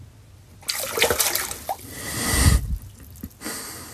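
Muskrat splashing in the water of an ice-fishing hole as it dives back under. A burst of sloshing water starts about a second in and lasts about two seconds, followed by a shorter splash near the end.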